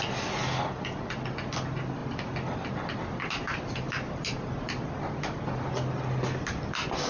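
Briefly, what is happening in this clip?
A cardboard laptop box being cut open at its top edge and handled.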